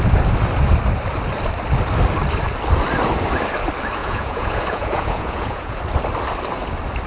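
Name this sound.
wind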